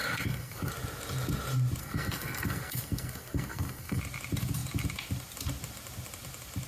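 Small flat wrench clicking and scraping on a propeller's nylock nut as it is tightened down on a drone motor, with irregular light ticks and knocks and a faster run of clicks near the end.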